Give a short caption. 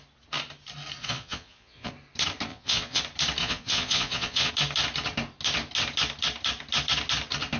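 Olivetti Lettera 32 manual portable typewriter being typed on: quick runs of sharp key-and-typebar clacks, with a few short pauses between runs.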